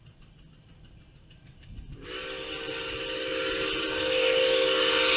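Whistle of the Nickel Plate Road 765 Berkshire steam locomotive, sounding one long blast of several notes together. It starts about two seconds in, swells louder, and cuts off suddenly near the end.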